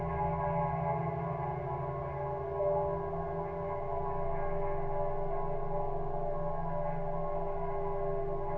Panevėžys, Lithuania, under the bridge, railings
Geophone on some railings under the bridge. Drone is the tone!